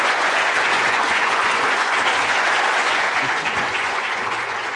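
Audience applauding: dense, steady clapping at the end of a lecture, slowly fading out over the last second or two.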